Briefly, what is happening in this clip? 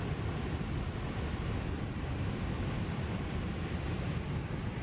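Steady loud rushing of a wide waterfall and its rapids: Cave Falls on the Falls River, running high and raging with spring snowmelt.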